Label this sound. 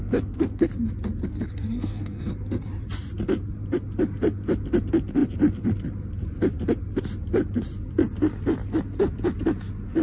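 pen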